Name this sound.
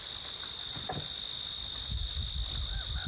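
insects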